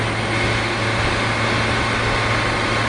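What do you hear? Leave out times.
Car engine running under load on a rolling-road dyno, held at steady speeds for ECU mapping.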